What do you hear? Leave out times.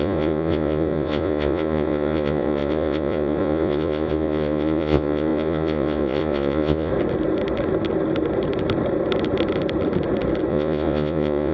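Road bike riding fast at about 40 km/h on asphalt, picked up through a bike-mounted camera: a steady hum of tyre, road and wind noise, broken by frequent small clicks and rattles over bumps.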